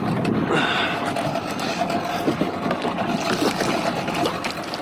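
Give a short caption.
Water sloshing and wind around a fishing kayak on open sea.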